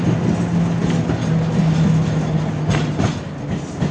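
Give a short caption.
A 71-605 (KTM-5) tram running along the line: a steady rumble of wheels on rail with a low hum from the drive, and a few sharp clacks as the wheels pass over rail joints.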